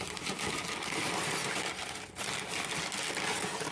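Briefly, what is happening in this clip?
Crumpled packing paper rustling and crinkling as hands dig through a cardboard box, loudest in a long stretch of rummaging, with scattered bumps and clicks against the cardboard.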